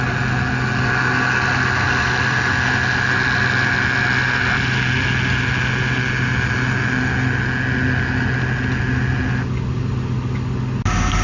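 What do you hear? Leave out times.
Model railway locomotives running on the layout's track.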